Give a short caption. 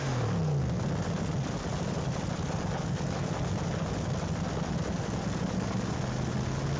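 Dragster engine running loud through open headers at a steady idle.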